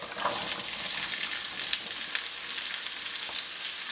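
Chopped rhubarb stalks tipped into a hot pan of oil and frying spices, setting off a sudden louder sizzle with many small crackles that keeps going.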